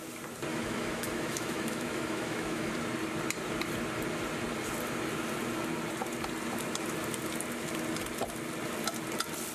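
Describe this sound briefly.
Fried rice ingredients sizzling in a nonstick frying pan, stirred and scraped with a wooden spatula, with light ticks of the spatula against the pan over a steady hum.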